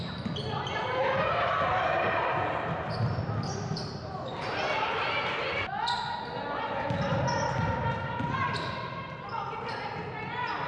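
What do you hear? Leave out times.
Live gym sound of a girls' basketball game: a basketball bouncing on the hardwood floor, with indistinct shouting voices from players and coaches echoing in a large gym.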